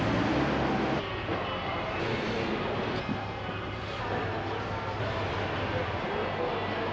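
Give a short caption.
Steady warehouse din: a continuous machine-like drone with the overlapping, indistinct voices of many people working.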